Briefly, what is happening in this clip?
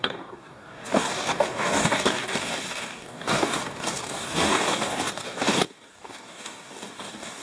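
Plastic wrap, cardboard and packing paper crinkling and rustling in irregular bursts as gloved hands dig through and shift trash, with quieter gaps between handfuls.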